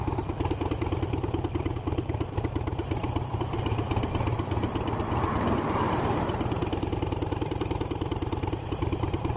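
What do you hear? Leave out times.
Harley-Davidson Iron 883 Sportster's air-cooled 883 cc V-twin running through an aftermarket Guerrilla exhaust at low city speeds, a steady throbbing beat.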